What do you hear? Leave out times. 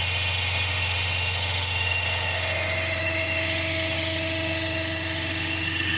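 The diesel engine of a 2021 Peterbilt 337 truck idling steadily, heard from underneath the truck beside the exhaust.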